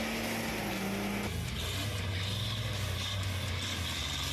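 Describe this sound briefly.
Off-road 4x4 engines working hard in deep mud. First a recovery vehicle's engine rises and falls in pitch as it pulls a stuck SUV out on a tow strap.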